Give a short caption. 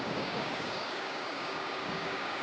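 Jet engines of a Singapore Airlines Boeing 777-300ER, its GE90 turbofans running at taxi power: a steady jet noise with faint humming tones that come and go.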